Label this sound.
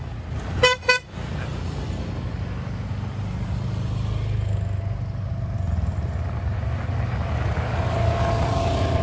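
UTV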